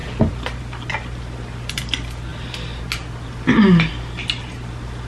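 Close-miked eating sounds: chewing with scattered small sharp clicks as mussel shells are handled, and a short falling voiced sound about three and a half seconds in.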